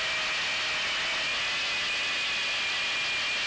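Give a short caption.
Onboard sound of a model aircraft's motors and propellers: a steady buzzing whine whose pitch dips and rises a little with throttle, a few times, over rushing air noise.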